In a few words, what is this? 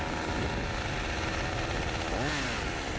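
chainsaw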